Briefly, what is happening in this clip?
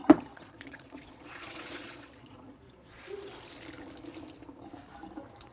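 Water running and splashing in a sink, in two spells.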